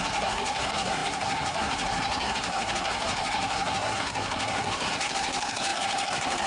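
1936 Alvis four-cylinder engine idling smoothly, with a fast, even ticking.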